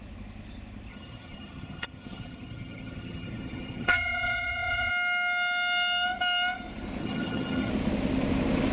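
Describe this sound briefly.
A 060-DA (LDE2100) diesel-electric locomotive with a Sulzer 12LDA28 engine approaches, getting steadily louder.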